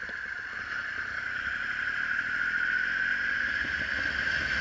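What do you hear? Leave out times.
Triumph Tiger Explorer three-cylinder motorcycle running along a lane, engine and wind noise heard through a handlebar-mounted camera.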